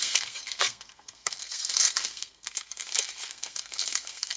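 Thin plastic crinkling in irregular bursts as hands handle the small plastic bags of diamond painting drills and the canvas's clear protective film.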